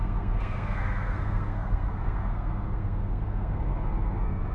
Lörick, Düsseldorf, Deutschland - Düsseldorf, GGS Lörick, gym hall
Inside the gym hall of an elementary school during a school break. The sound of the childrens voices reverbing in the empty space with the soft humming of the ventilation and some clicks from the neon lights. To the end some distant attacks at the window and wooden door and the ringing of the gym's door bell.
This recording is part of the intermedia sound art exhibition project - sonic states
soundmap nrw -topographic field recordings, social ambiences and art places